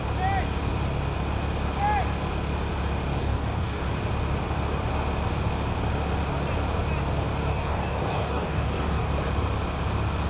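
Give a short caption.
Steady background noise of an open ground: a constant low hum under a faint hiss.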